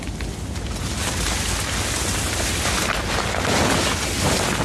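Mylar emergency blanket crinkling and rustling as it is pulled up and gathered, building from about a second in and loudest in the second half.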